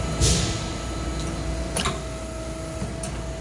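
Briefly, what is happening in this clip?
Hydraulic PEMSERTER press forming a louver in 18-gauge stainless steel sheet with a 3D-printed PLA forming tool. A steady hum runs throughout.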